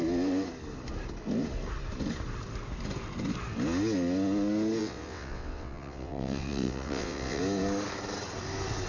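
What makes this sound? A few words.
dirt bike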